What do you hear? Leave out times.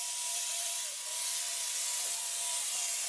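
Wagner Flexio 2000 handheld paint sprayer running while spraying, a steady high turbine whine over a rushing hiss of air and paint.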